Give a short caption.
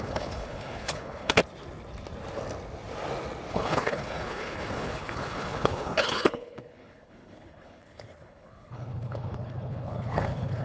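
Skateboard wheels rolling on concrete, broken by many sharp clacks of the board popping and landing across several runs.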